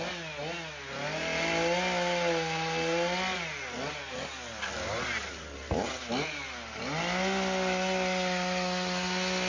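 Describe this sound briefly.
Two-stroke chainsaw at high revs, cutting into a wood carving. The engine pitch keeps dropping and climbing back as the throttle is eased and reapplied between cuts.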